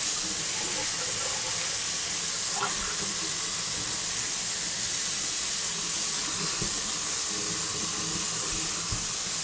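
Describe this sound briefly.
Kitchen faucet running onto a whole raw turkey in a stainless steel sink, a steady splashing rush of water as the bird is rinsed of its salt brine.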